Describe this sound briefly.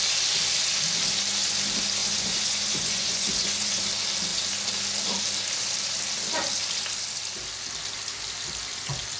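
Boal fish steaks frying in hot oil in a frying pan.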